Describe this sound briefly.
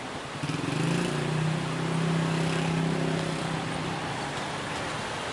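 Street traffic: a motor vehicle engine passes.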